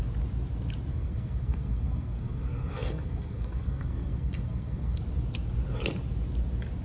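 Someone eating oatmeal: a plastic spoon scrapes and clicks against a plastic tub, with two louder short scrapes or mouth sounds about two and a half and five and a half seconds in as spoonfuls are taken, over a steady low rumble.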